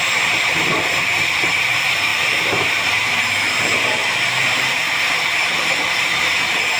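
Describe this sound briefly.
Electric angle grinder buffing a rubber inner tube around the puncture, roughening it for a hot-vulcanised patch.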